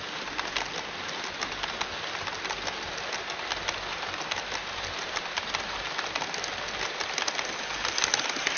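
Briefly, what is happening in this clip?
HO scale model trains running on KATO Unitrack: a steady rattle of wheels with dense, rapid clicking over the rail joints.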